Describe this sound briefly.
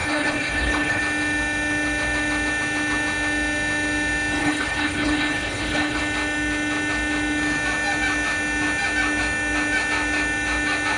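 Hydraulic power unit of a monoser PB15-R3 concrete placing boom running: its electric motor and hydraulic pump give a steady hum, with a few short shifts in tone as the placing arm is moved out.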